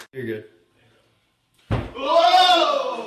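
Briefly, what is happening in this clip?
A ball knocking into empty plastic water bottles set up as bowling pins.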